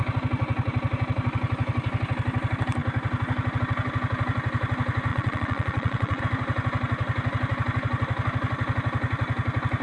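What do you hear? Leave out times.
Small motorcycle engine running at a steady speed.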